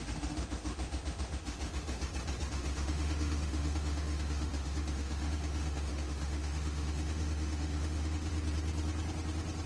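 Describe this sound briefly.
A freshly rebuilt Ford 351M V8 in a 1977 F-150.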